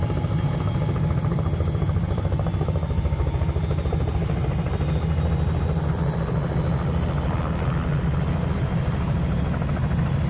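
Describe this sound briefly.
Small helicopter running on the ground with its rotor turning, a loud, steady sound that does not change.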